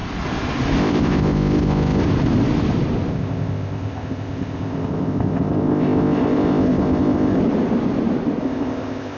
達仁溪橋, Nantian, Daren Township - Rolling stones
At the beach, Sound of the waves, Near the waves
Zoom H2n MS+XY